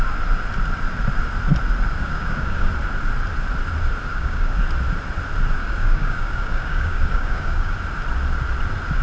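Wind buffeting a body-worn action camera's microphone during a rappel down a tall building face: an uneven, gusting low rumble over a steady hiss.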